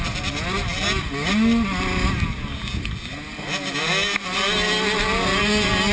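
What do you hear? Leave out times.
Minicross motorcycle engine heard up close from the bike itself, running hard on the track.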